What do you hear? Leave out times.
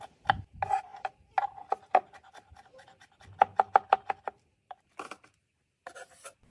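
Kitchen knife chopping garlic cloves on a wooden cutting board: runs of quick knife strikes on the wood, each a short ringing knock.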